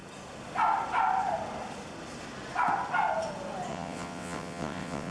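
Two loud drawn-out calls about two seconds apart, each falling in pitch, over a steady low street rumble. In the second half comes a run of quick light taps: a knife chopping vegetables on a wooden cutting board.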